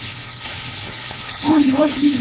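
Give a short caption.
Green onions frying in hot oil in a pan, a steady sizzle: the scallions are being fried dark to flavour the oil as scallion oil.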